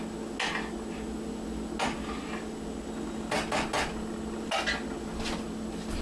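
Dishes and cutlery being handled in a kitchen: about seven sharp clinks at irregular intervals, three of them in quick succession near the middle, over a steady low hum.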